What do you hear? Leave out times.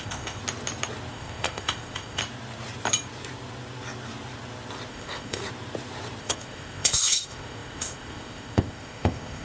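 Irregular sharp metallic clinks and taps of a steel strike-off bar against the rim of a steel moulding flask as sand is packed and scraped level.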